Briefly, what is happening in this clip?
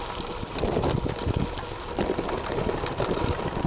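Bicycle riding over a rough gravel track: tyres crunching on loose stones and the bike rattling and knocking over bumps.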